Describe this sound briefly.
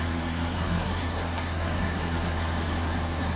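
Engine of a propane-fuelled Clark forklift running at a steady speed: a low, even hum that holds the same pitch throughout.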